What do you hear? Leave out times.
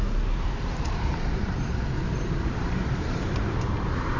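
Steady city traffic and road noise heard from a moving bicycle, with a low wind rumble on a GoPro action camera's microphone.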